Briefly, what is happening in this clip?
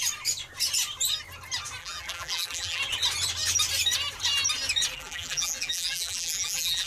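A flock of zebra finches calling together.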